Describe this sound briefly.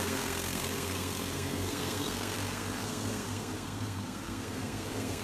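Small winged dirt-track sprint car running practice laps, its engine note rising and falling as it circles the track.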